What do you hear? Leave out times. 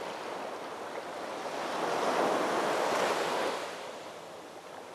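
Surf breaking on a beach.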